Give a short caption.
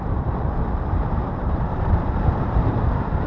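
Wind buffeting the action camera's microphone in flight under a paraglider.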